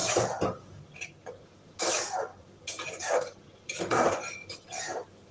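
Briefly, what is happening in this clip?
Spatula scraping and stirring noodles in a steel wok on a gas stove.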